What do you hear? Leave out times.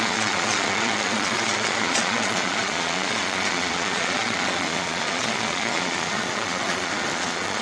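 A row of palm kernel oil expellers driven by electric motors running together, a steady dense mechanical din with a hum and scattered light clicks.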